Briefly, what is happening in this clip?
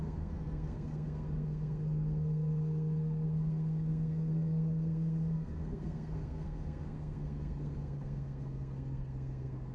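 Mazda RX-8's twin-rotor Wankel rotary engine heard from inside the cabin, pulling hard in several bursts of throttle whose pitch climbs slowly, each cut off by a sudden lift.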